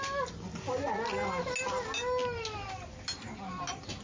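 A cat meowing: a short call, then a longer drawn-out one that falls in pitch at its end. A few light clinks of metal spoons on china dishes.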